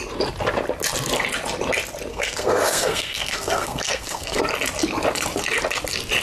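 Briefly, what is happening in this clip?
Close-miked wet chewing and slurping of saucy Buldak carbonara instant noodles, a steady run of small wet mouth clicks.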